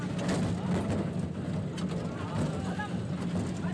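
Small ride-on zoo train under way, heard from inside an open carriage: its engine makes a steady low drone that holds throughout.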